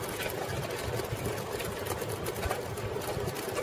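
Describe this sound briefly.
Ride noise of a Coker Monster Cruiser picked up by cameras mounted on the bike: its 36-inch tyres rolling over brick pavers, with scattered rattles and clicks and a steady wind noise.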